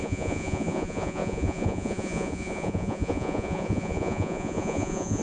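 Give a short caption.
Steady rush of engine, road and wind noise from a moving bus, picked up by a microphone on its roof.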